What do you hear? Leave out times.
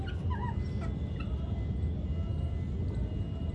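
Chickens clucking softly in short scattered calls while they peck at feed, over a steady low rumble.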